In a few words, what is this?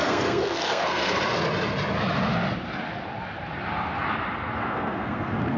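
jet aircraft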